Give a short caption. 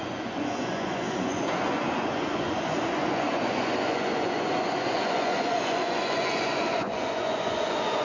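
New York City Subway R160B train with Siemens propulsion pulling in and braking to a stop, over the rumble of wheels on rail. Its motors' whine falls steadily in pitch as it slows.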